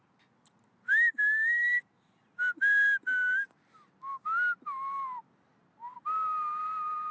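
A person whistling a tune: a string of clear notes, some held and some sliding, starting about a second in and ending on a long held note.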